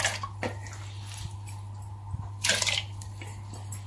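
Raw beef chunks being put by hand into a steel pot of water, with wet squishing and small splashes. The two louder splashes come at the very start and a little under three seconds in.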